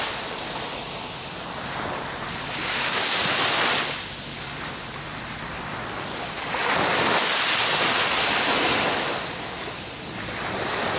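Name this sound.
ocean waves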